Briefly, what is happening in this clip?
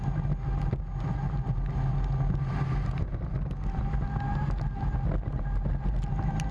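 Can-Am quad bike's engine running at a steady cruising pace with wind noise over the camera.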